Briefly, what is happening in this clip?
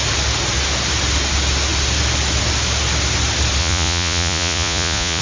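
Steady rushing of a garden waterfall pouring over rocks into a pond.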